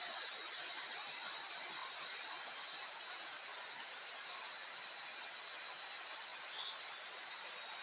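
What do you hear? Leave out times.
A dense, steady, high-pitched chorus of night insects in tropical forest.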